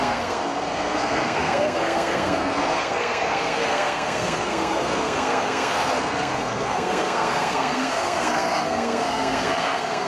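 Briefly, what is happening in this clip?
A field of dirt-track sprint cars racing flat out. Their V8 engines run continuously, swelling and fading in pitch as the cars go past and round the turns.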